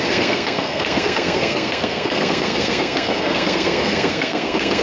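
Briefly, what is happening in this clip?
Freight train of container flat wagons rolling past, a steady rumble with wheels clattering over the rail joints.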